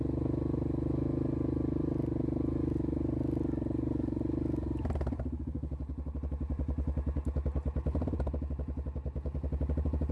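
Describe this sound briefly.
ATV engine running steadily under way on a dirt trail.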